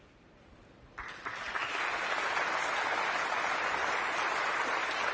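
A faint click or two of snooker balls, then audience applause that starts about a second in and holds steady, the crowd acknowledging a pot that takes the break from 47 to 54.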